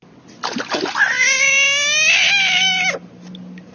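A frog's distress scream as it is grabbed by hand: one long, high cry of about two seconds that drops to a lower pitch near its end, like a small child screaming.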